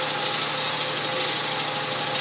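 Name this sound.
wood lathe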